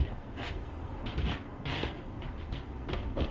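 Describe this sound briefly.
Handling noises.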